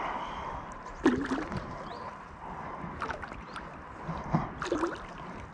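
Water lapping and gurgling against a float tube moving through a river, with several short splashes.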